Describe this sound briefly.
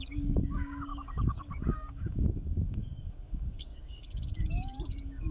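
Greater prairie chickens on a lek: males booming in long low hollow hoots, several in turn, mixed with higher cackles, whoops and a rapid chattering run of notes. Low rumbling noise underlies it all.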